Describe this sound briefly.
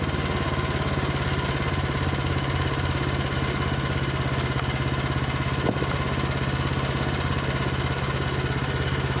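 The 9.5-horsepower Kohler engine of a Woodland Mills HM126 portable bandsaw mill running steadily at a low, idling pitch.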